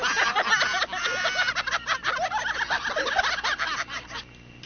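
A crowd of many voices cheering and shrieking together, heard faintly, dying away about four seconds in.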